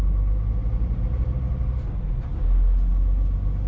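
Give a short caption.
Inside the cab of a Scania S500 truck on the move: its 13-litre straight-six engine and the road make a steady low rumble, with a faint steady whine above it.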